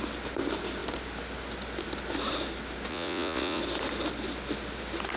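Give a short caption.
A cloth rubs wax polish into the smooth black leather of a Dr. Martens boot in quick, repeated strokes.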